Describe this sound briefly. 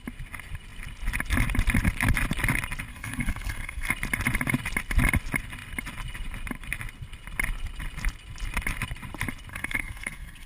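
Mountain bike riding fast over a rough dirt trail: a constant, irregular clatter and knocking as the bike and camera jolt over roots and bumps, with tyre rumble underneath.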